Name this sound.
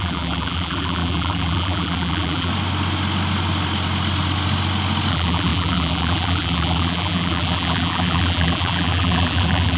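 tractor engine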